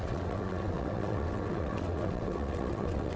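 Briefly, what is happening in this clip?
Postojna Cave tourist train running along its narrow-gauge track.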